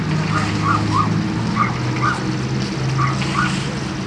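Steady low hum of a vehicle engine or traffic, with short high chirps scattered over it, about seven in four seconds.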